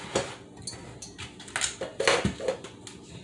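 Kitchen clatter: dishes and utensils knocking against each other and the counter in a string of sharp knocks, with a brief hiss near the end.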